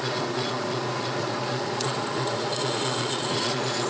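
Milling machine running as a drill press, its motor and spindle humming steadily while the bit drills a small soldered sheet-metal piece held in a vise; a higher scraping cutting sound joins in from about three seconds in.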